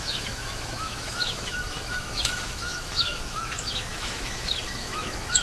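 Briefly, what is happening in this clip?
Wild birds calling.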